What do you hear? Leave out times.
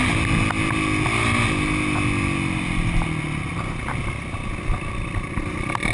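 Yamaha YZ450F's single-cylinder four-stroke engine running at riding speed, its revs rising and falling several times with throttle and gear changes, over wind noise and scattered sharp clicks from the gravel road.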